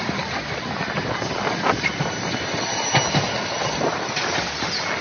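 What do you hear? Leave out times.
Hiroshima Electric Railway streetcars running on street track.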